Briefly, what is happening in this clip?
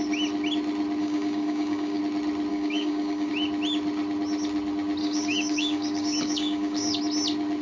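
Baby chicks and a duckling peeping.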